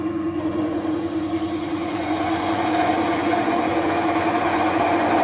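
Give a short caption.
Wood lathe running with a steady hum while a hand-held turning tool cuts the neck of a stone pine vase.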